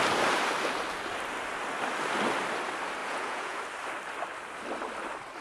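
Ocean waves washing, a steady rushing surf noise that swells up over the first half-second and eases off a little near the end.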